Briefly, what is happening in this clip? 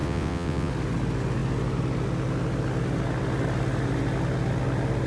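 Viking aircraft engine running steadily, powered from its battery for a run-down test.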